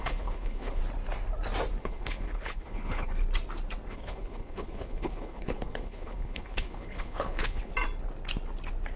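A person chewing steamed lobster meat close to the microphone: wet chewing, lip smacks and irregular sharp clicks. The lobster shell crackles as it is pulled apart by hand.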